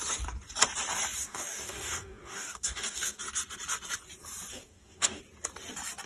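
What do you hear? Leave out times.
Coffee-dyed paper pages of a handmade journal being turned and handled: irregular rustling, rubbing and soft flaps of paper, with small taps in between.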